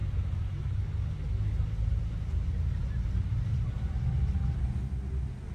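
Outdoor city-park ambience: a steady, choppy low rumble with a faint even hiss above it.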